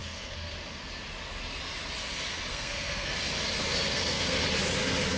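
Renfe electric locomotive-hauled passenger train approaching at speed, a rushing noise that swells steadily as it nears, with a low hum coming in about four seconds in as the locomotive draws close.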